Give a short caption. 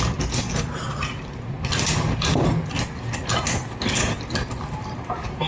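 Cutlery clinking and scraping against plates and bowls during a meal, in many short irregular clicks.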